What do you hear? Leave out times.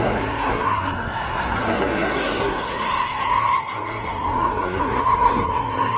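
Dodge Ram pickup doing donuts: its tyres squeal steadily against the pavement while the engine revs rise and fall over and over.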